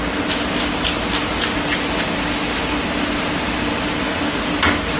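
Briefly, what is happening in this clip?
Scattered metallic clanks and rattles from a wire breading basket knocking against a stainless-steel breading table over a steady kitchen hum.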